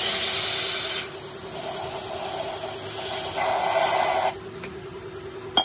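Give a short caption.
Compressed-air paint spray gun hissing as it sprays red paint onto brake discs.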